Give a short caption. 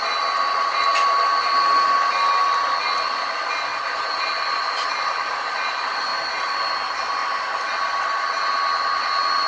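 Model Amtrak passenger train led by F40PH diesel locomotives running along the layout track: a steady rolling rattle of wheels on rail with a thin, steady high whine.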